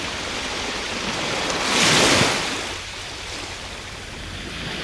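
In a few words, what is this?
ocean waves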